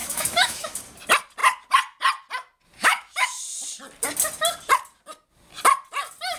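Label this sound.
puppy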